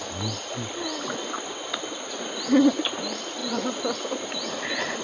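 Forest insects: a steady high drone with short rising chirps repeating about twice a second.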